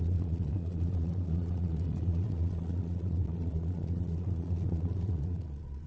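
A loud, steady low rumble that fades near the end.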